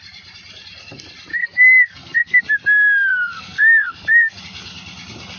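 A person whistling a short run of clear notes, starting about a second in: a held note, quick short ones, a long note sliding down, then two brief arched notes. A low steady rumble continues underneath.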